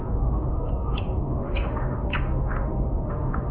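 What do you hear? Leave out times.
Close mouth sounds of a person eating a forkful of macaroni and cheese: chewing with small wet clicks and smacks scattered throughout, over a steady low hum.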